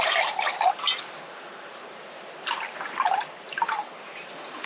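Water poured from a flask into a small metal camping pot, splashing and glugging in two spells with a short pause between.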